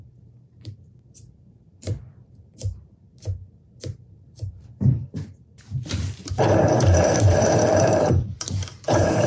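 Thin wooden sticks scraping grease and dirt out of the keyway of a Jacobs drill chuck: a short, sharp scrape roughly every half second to second. About five and a half seconds in, a much louder steady rushing hiss takes over, breaks off briefly, then starts again.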